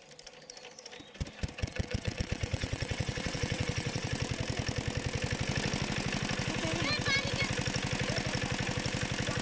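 A small water-pump engine starts about a second in: its knocks quicken and settle into a steady, rapid, even beat as it runs, drawing water out of the pond through the suction hose.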